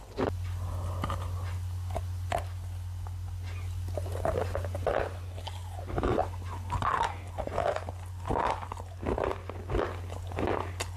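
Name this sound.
chewing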